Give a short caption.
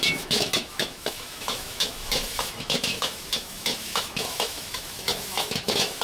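Metal spatula scraping and striking a wok as fried rice is stir-fried, over the sizzle of frying.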